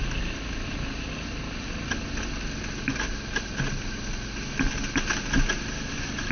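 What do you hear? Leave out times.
BMW R1150GS Adventure's flat-twin engine running steadily while riding a rough dirt track, with road and wind rumble.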